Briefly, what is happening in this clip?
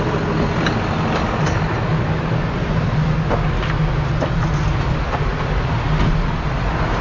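John Deere 6155R tractor's six-cylinder diesel engine running steadily.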